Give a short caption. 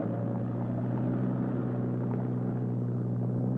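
Car engine running steadily, its low drone shifting slightly in pitch now and then.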